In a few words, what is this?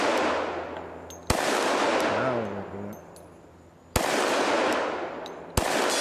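pistol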